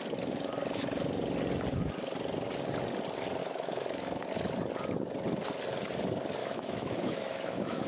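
A steady motor drone with several held tones, over a background of wind and water noise.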